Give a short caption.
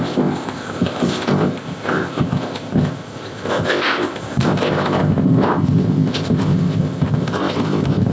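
Loud close rustling and rubbing with scattered thumps: large paper plan sheets being handled and flipped over on an easel, with handling noise on a nearby microphone.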